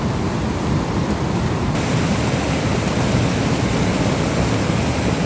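Small mountain river rushing over stones: a steady, even wash of flowing water.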